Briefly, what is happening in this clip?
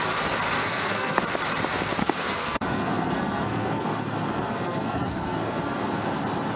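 Road and engine noise inside a car driving on a wet road in rain.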